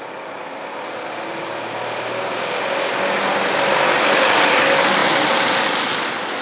Parkhurst Road, London - Out on the Street
Late afternoon recording, sun is setting. Standing awkwardly on the street with a recorder + microphone. Shotgun mic, blimp. People seemed to be avoiding me when they sit my equipment by crossing the street.
London, UK, 5 March 2016, 17:00